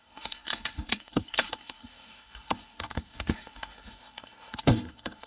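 Irregular sharp clicks, taps and knocks, with one louder thump about four and a half seconds in.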